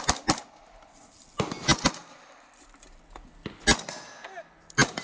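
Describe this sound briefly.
Gunshots from a 3-gun competition stage fired in rapid strings.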